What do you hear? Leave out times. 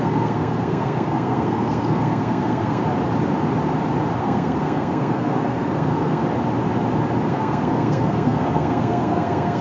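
Kintetsu 1420 series electric train with Mitsubishi GTO-VVVF inverter running, heard on board.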